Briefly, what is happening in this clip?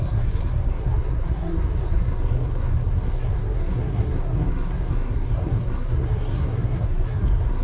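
Peterbilt 389 semi truck's diesel engine heard from inside the cab, pulling steadily under load as the truck climbs a steep gravel grade with the power divider locked in; a deep, even drone with no change in engine speed.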